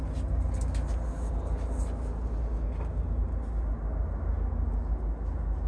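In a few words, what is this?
wind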